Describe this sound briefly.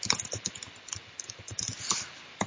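Computer keyboard typing.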